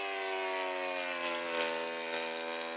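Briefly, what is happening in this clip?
Saito FA-80 four-stroke glow engine on a radio-controlled model Hawker Hurricane, flying in steady circuits.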